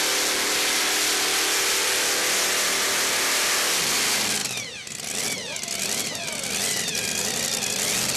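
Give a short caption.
Supercharged engine of a modified pulling tractor at full throttle, pulling the sled with a steady high-revving drone.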